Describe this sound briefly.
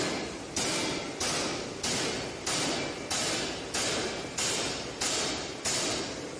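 Large open-die forging hammer striking a hot steel blank on its anvil.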